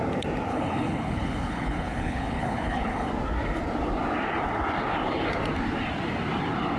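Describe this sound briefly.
Jet engine of a BAE Hawk trainer approaching with gear down.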